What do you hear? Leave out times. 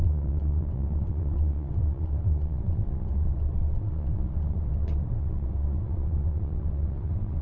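Steady low engine and road rumble heard from inside the cabin of a 2009 Hyundai Santa Fe being driven.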